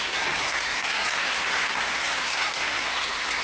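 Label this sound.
applause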